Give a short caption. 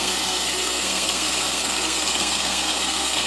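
American Model #1 sawmill running: its large circular head saw cutting through a log on the carriage, making a loud, steady mechanical din with faint whining tones that drift slightly in pitch.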